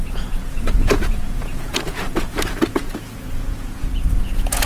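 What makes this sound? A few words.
soil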